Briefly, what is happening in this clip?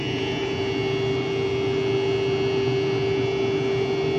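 WAG-12B electric locomotive standing with its electrical equipment running.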